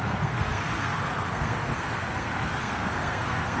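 Steady road traffic noise: an even rushing hiss of tyres and engines, with no separate knocks or thumps.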